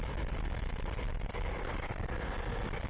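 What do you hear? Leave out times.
Wind buffeting the microphone over the rolling noise of a drift trike's wheels on asphalt at speed.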